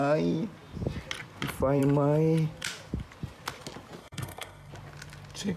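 Sharp plastic clicks and taps from hands working the opened battery-powered toy elephant, its battery holder and multimeter test leads, with one loud click about halfway in.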